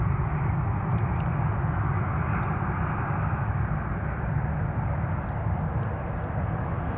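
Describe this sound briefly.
Boeing 767-300 twin-engine jet airliner on final approach, flying over low.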